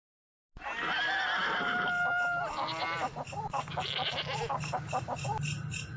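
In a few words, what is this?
farm animals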